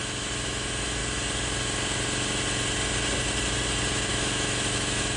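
A steady machine drone with a low pulse, growing gradually louder.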